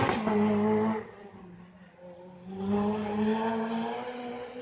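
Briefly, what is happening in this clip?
Rally car engine coming off the throttle into a hairpin with falling revs.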